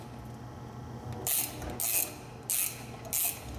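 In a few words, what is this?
ratchet wrench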